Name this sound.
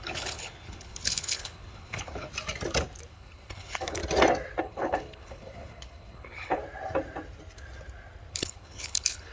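kindling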